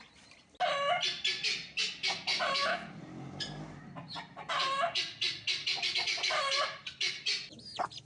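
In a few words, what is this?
chicken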